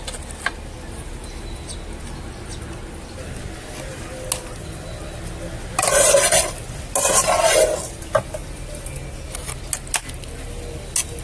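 A large metal spoon scraping and clinking against a pot and a metal serving tray as thick tomato sauce is spooned out. A few light clicks, then about halfway through two loud scraping strokes in quick succession, followed by several sharp clinks.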